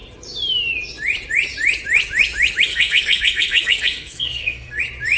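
Northern cardinal singing clear slurred whistles. Long notes slide down in pitch, and a run of short rising notes speeds up into a fast series through the middle. Near the end come another down-slurred whistle and a few more rising notes.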